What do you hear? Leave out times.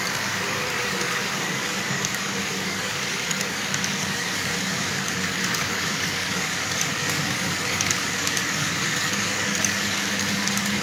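Model freight cars rolling along a model railroad track: a steady rolling rattle of small wheels on rails with faint clicks.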